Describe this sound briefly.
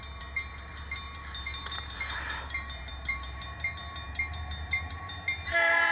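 Canadian National freight locomotive's air horn sounding two long chords.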